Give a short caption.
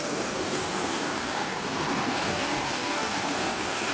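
Water rushing steadily in a channel, a loud, even hiss whose tone shifts abruptly a few times.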